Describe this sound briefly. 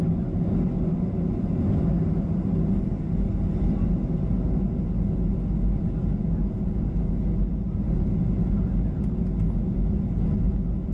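Boeing 737-900ER's CFM56-7B turbofan engines at low power while the airliner taxis, heard inside the cabin as a steady drone with a low hum and a few faint ticks.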